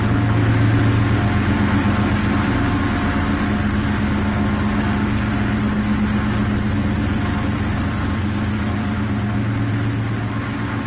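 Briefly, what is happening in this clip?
Approaching CP diesel freight train.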